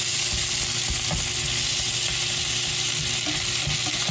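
Sliced sausage, potatoes and peppers sizzling in a nonstick frying pan, with the scrape and tap of a slotted spatula stirring them.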